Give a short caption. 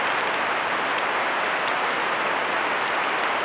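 Steady, even rushing noise.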